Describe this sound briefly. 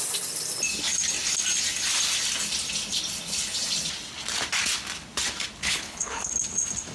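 Work at a kitchen counter: light clatter and knocks of utensils or dishes.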